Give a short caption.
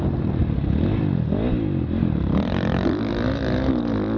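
Motocross dirt bike engine heard close up while riding, its pitch repeatedly climbing and dropping as the throttle opens and closes through the track's bumps and turns.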